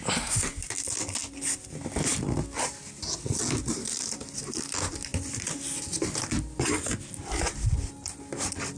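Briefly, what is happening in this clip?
Packing tape on a cardboard shipping box being slit with a blade and pulled away in irregular ripping bursts, with cardboard flaps scraping and rustling in between.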